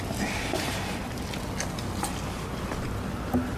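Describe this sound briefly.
Instant noodles being slurped and eaten fast from a paper cup.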